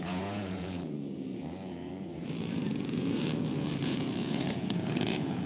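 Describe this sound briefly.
Racing motorcycle engines revving up and down as the bikes ride the dirt track.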